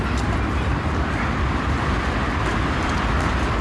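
Steady hum of city road traffic, with a low rumble underneath.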